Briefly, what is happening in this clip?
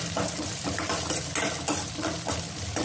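A spatula scrapes round a stainless steel pan in repeated strokes while a tempering of mustard seeds, chana dal, urad dal, curry leaves and green chillies sizzles in hot oil.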